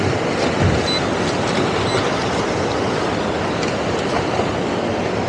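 Steady wind and water noise on open water, with brief low rumbles of wind buffeting the microphone about half a second and again about half a second in.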